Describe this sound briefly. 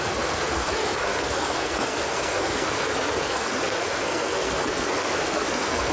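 Running water flowing steadily: an even, unbroken rush with no pauses or separate splashes.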